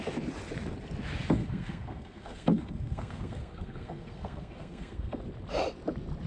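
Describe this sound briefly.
Wind buffeting the microphone on a kayak on open water, with a few sharp knocks from gear on the kayak.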